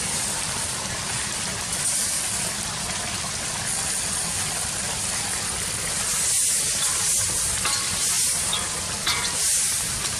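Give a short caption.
Snake meat and bamboo shoots sizzling steadily in a metal wok.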